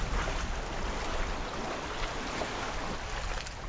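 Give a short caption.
Water rushing and splashing along the hull of a Corsair 880 trimaran under sail, with wind rumbling on the microphone.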